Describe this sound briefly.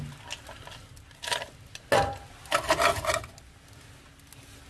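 Irregular metal clanks, knocks and scrapes as a solid-fuel boiler's firebox door is opened and a steel rod rakes the burning coal and sets a steel can of aluminium scrap into the fire.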